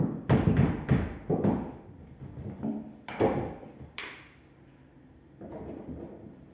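Hammer blows on a chisel against the wall by a window frame: a quick run of sharp knocks about half a second in, two more near three and a half seconds in, then softer tapping.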